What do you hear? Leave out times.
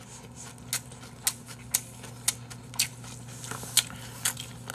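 Close-up eating sounds of jokbal (braised pig's trotters): chewing with many short, sharp mouth clicks and smacks, scattered unevenly, over a faint steady hum.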